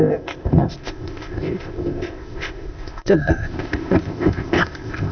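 A dog eating from a plate: irregular wet chewing, licking and smacking, with a sharper click against the plate about three seconds in.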